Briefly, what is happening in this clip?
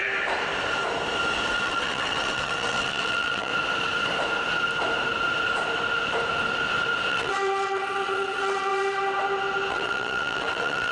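Bombardier R179 subway train pulling into a station, with a steady high whine and wheel noise as it rolls slowly along the platform.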